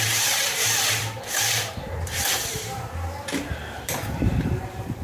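Corded electric drill running under load into the gate's wooden frame for about two seconds, then a shorter second burst, followed by a few clicks and low knocks as the tool is handled.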